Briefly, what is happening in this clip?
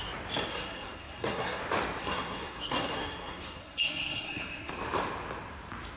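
Tennis rallies on an indoor hard court: repeated sharp racket strikes and ball bounces echoing around a large hall, with short high squeaks from the players' shoes between the hits.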